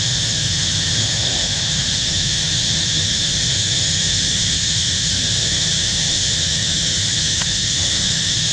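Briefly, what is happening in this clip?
Steady, high-pitched drone of an insect chorus, unbroken and even in level throughout.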